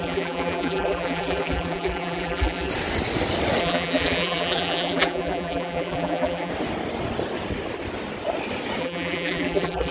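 Surf washing and breaking against a rock ledge, mixed with wind on the microphone, as a steady rushing noise; the rush grows louder and hissier about three to five seconds in.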